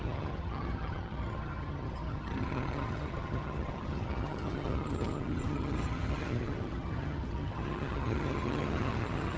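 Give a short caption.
Motor vehicle engine running under a steady low rumble.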